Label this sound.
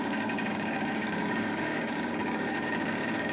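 RC car engine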